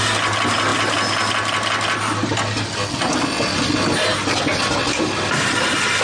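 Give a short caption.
Automatic terminal crimping and housing-inserting machine running: a fast, continuous mechanical clatter of rapid ticks over a steady low hum.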